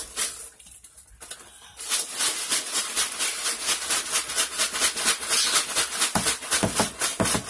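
A plastic bag of crushed ice being shaken hard, the ice rattling with quick, even strokes several times a second. The shaking stops for about a second and a half soon after the start, then resumes. The shaking is meant to freeze the ice cream mix.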